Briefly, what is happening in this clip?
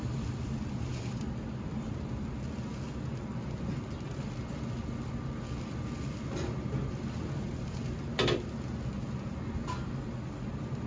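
Commercial wok range running with a steady low rumble while sauce boils in a carbon-steel wok.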